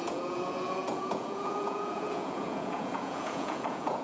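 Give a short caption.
Hiroshima Electric Railway 700 series tram pulling away.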